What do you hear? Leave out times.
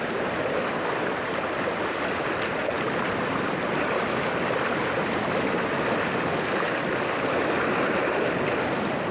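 Steady rushing of wind and waves on open water, an even noise with no distinct events.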